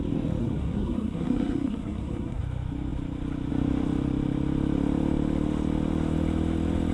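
Yamaha WR155R's single-cylinder four-stroke engine running under way at steady throttle. It dips briefly about two and a half seconds in and again near the end, and runs a little louder from about three and a half seconds in.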